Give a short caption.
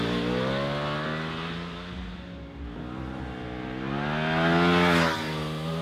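Ducati Panigale V4's 90-degree V4 engine revving hard through the corners, its pitch climbing under acceleration and dropping back with each shift or pass, several times over.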